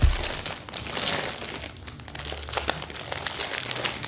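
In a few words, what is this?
plastic wrap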